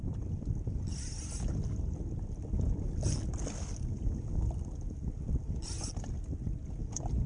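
Strong wind buffeting the microphone with a steady low rumble, broken by three brief high hisses.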